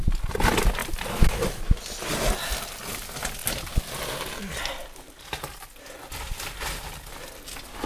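Loose rock and gravel crunching, scraping and knocking under a person crawling and sliding down a rocky slope, in an uneven string of knocks, the loudest about a second in.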